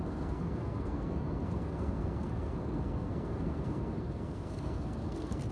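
Airbus A320-200 cabin noise in flight: the steady, deep drone of the engines and airflow, heard from a passenger seat.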